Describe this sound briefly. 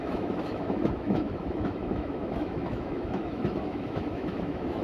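Class 25 diesel locomotive D7612, a Sulzer six-cylinder diesel, running hard with its train.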